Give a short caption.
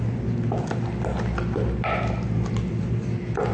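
Wooden spoon stirring mayonnaise into mashed potato in a glass container, with scattered light knocks and clicks of the spoon against the glass.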